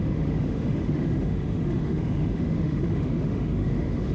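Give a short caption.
Cabin noise of a Boeing 737-700 on final approach and landing: a steady, loud rumble of its CFM56 engines and rushing air.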